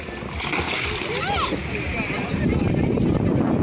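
Splashing in shallow sea water as children snorkel and kick at the surface, with a few short shouts of voices in the background. From about two and a half seconds in the splashing and water noise grow louder and rougher.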